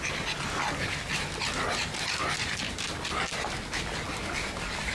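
A dog whimpering and panting in short, irregular bursts, faint.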